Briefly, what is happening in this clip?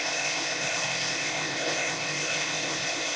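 Milling machine spindle running steadily, a motor hum over a high hiss, as a notch is plunge-cut in a small shaft.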